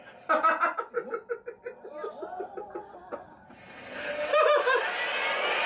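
A man laughing hard in rapid, pulsing bursts, the longest run starting about half a second in and lasting some three seconds, with another short burst of laughter about four and a half seconds in.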